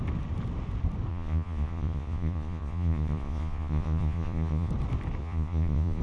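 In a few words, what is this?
wind noise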